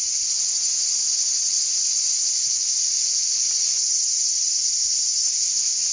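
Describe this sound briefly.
Steady, high-pitched chorus of insects.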